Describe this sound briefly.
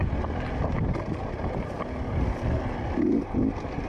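2022 GASGAS EC250 two-stroke dirt bike engine running at low revs while being ridden slowly over loose rock, its note rising briefly a handful of times as the throttle is worked.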